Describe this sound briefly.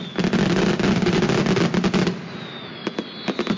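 Fireworks going off close by: sharp bangs and crackling, with several high whistles that fall in pitch.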